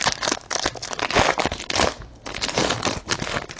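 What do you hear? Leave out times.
Foil wrappers of Panini Chronicles baseball card packs crinkling and tearing in repeated bursts, with sharp crackles, as packs are pulled from a hobby box, handled and torn open.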